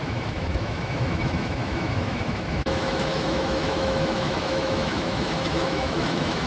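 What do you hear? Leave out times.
Loud, steady rush of steam venting from a boiler blowdown, with a steady hum underneath.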